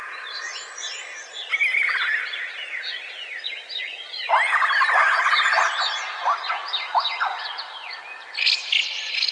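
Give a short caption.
Several songbirds singing over one another, in short chirps, rising and falling whistled notes and quick trills that come and go in bursts.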